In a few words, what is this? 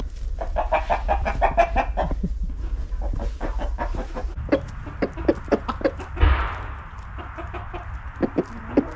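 chicken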